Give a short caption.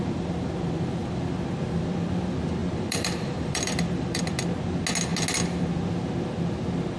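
A steady low hum, with clusters of sharp clinks and clicks of a glass test tube knocking against a perforated metal rack.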